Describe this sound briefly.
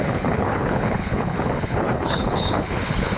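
Moving bus heard from a passenger window: engine running under a steady rush of road and wind noise.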